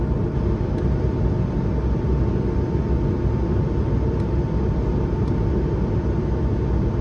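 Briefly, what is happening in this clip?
Airbus A220-100 cabin noise: a steady, unchanging rumble of the Pratt & Whitney PW1500G geared turbofans and airflow, with two steady hum tones running over it.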